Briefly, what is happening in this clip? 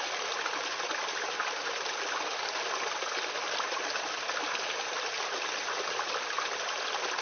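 Small rocky stream splashing and trickling over stones in a short cascade into a shallow pool: a steady, even rush of water, light in the bass, with no breaks.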